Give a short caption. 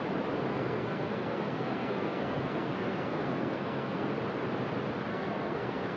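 Low surf breaking and washing over a flat sandy beach.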